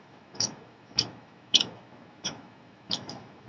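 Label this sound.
eating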